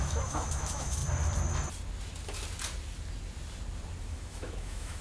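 Domestic animal calls over a steady low rumble and a thin, steady high tone, all cutting off abruptly about two seconds in; after that, a quieter outdoor ambience with a few faint clicks.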